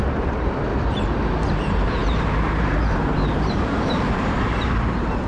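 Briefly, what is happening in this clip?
Outdoor ambience.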